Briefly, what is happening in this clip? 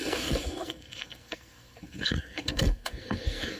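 An RC crawler's truck body being handled and set down onto the chassis: faint rustling and small clicks.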